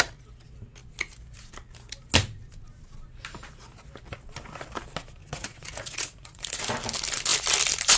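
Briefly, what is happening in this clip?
Scattered clicks and light rustling as trading cards and plastic sleeves are handled.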